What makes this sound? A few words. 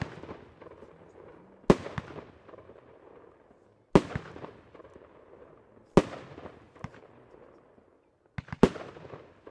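fireworks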